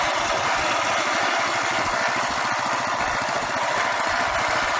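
Motorcycle engine running at a low, steady pace on a sandy lahar trail, its firing pulses under a steady hiss.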